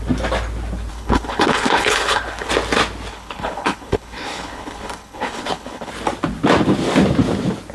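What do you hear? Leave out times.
Scattered crinkling and light clicks of card packaging being handled.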